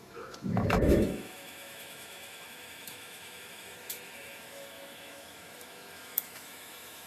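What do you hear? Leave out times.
Wahl electric hair clippers running with a steady buzz while cutting hair.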